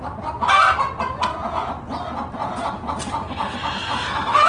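Chickens clucking and calling, with a louder call about a second in and another near the end, and a couple of short sharp knocks in between.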